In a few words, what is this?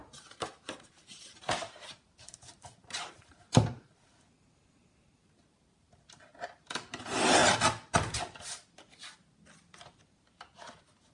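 paper cutting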